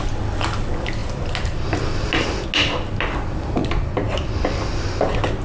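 A wooden spoon stirring a thick cream sauce of prawns and fish in a nonstick pan: soft squelches and scattered light clicks of the spoon against the pan, the sharpest nearly three seconds in.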